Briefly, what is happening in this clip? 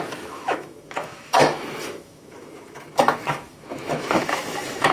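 Plastic and sheet-metal parts of a Yamaha Disklavier control unit's case being handled and pried at: scattered clicks, knocks and scraping rubs.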